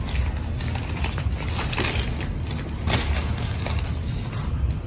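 Shih Tzu puppies eating from a steel bowl and moving about on the newspaper lining their cage: irregular small clicks and smacks with paper crinkling.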